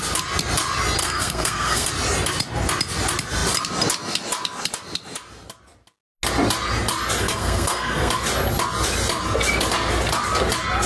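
Metalworking by hand: many sharp, irregular metallic clicks and taps of tools on metal. The sound fades out to a brief silence about five and a half seconds in, then starts again.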